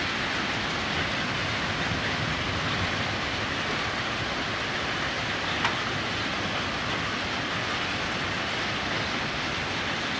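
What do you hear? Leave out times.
Steady thunderstorm downpour: rain making an even hiss.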